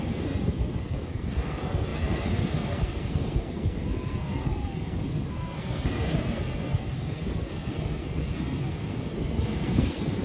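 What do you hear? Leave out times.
Ocean surf washing onto a sandy beach.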